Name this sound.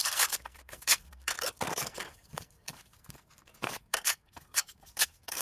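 scraping tool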